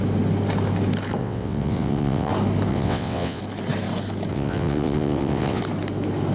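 Plastic fish-shipping bags and the box's plastic liner rustling and crinkling as they are handled, with irregular crackles throughout.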